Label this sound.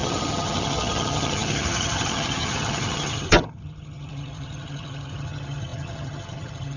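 car engine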